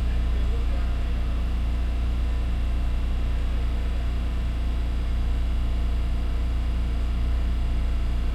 Toucheng Township, Yilan County - Local Train
from Guishan Station to Daxi Station, Binaural recordings, Zoom H4n+ Soundman OKM II
Yilan County, Taiwan, 7 November 2013, 15:13